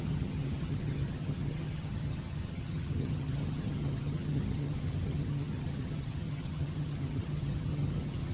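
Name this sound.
thunderstorm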